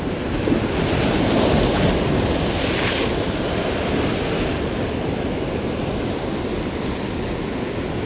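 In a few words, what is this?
ocean surf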